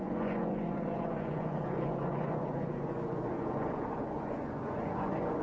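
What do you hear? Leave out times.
Propeller-driven aircraft engines droning continuously in flight, their pitch wavering and sliding as the planes manoeuvre.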